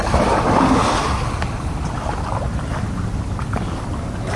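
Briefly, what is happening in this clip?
A red-nose pit bull swimming in a creek, faint water splashing.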